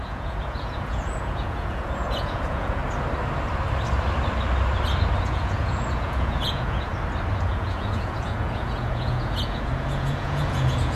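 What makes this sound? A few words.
finch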